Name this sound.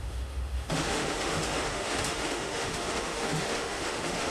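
loom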